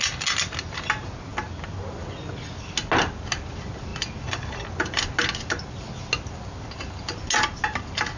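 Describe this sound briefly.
Irregular metal clicks, clinks and knocks of engine parts being handled and fitted by hand, such as an air filter and a sheet-metal cylinder shroud going onto a small two-stroke engine.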